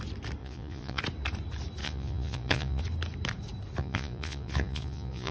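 Tarot cards being shuffled by hand, overhand: quick, irregular taps and slaps of the cards against each other and the deck, over a low steady rumble.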